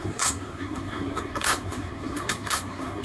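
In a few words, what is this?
pliers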